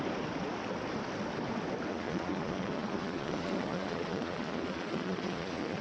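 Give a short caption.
Creek water rushing and splashing over rock ledges in a shallow cascade, heard close up as a steady, loud rush.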